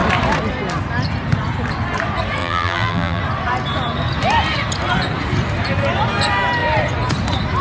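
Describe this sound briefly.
Indoor volleyball match: the ball is struck in rallies with sharp knocks now and then, over players' shouts and calls and the constant chatter of a crowded hall with many courts in play.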